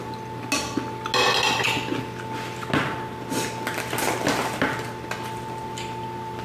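A metal spoon clattering against a ceramic plate and bowl as it is set down, the loudest sound, about one and a half seconds in. Then a few soft crackles as a loaf of crusty bread is torn apart by hand.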